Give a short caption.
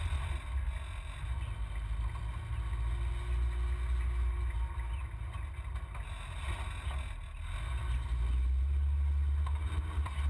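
Tube-frame off-road 4x4 driving over desert ground, heard from under the chassis by the rear axle.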